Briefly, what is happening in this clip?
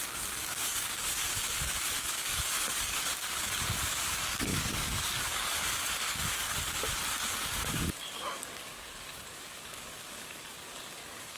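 Chopped vegetables (carrot, onion, mushroom and pepper) sizzling as they fry in a wide black wok over a wood fire, with a few scrapes and knocks of a wooden spatula stirring them.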